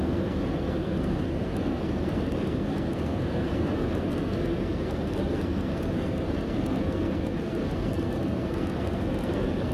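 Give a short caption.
Steady road noise inside a car cruising at highway speed: tyre roar on the pavement and engine drone, holding even throughout.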